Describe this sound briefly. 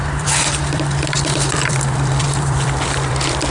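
Crackling and rustling of dry brambles and dead undergrowth.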